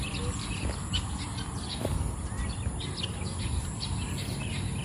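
Many small birds chirping and calling in short, scattered notes over a low steady rumble. A short repeated call, about three notes a second, stops about half a second in.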